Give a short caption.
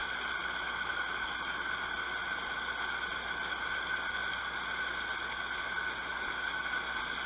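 Steady background hiss with a constant high-pitched whine over it, unchanging throughout, with no distinct events.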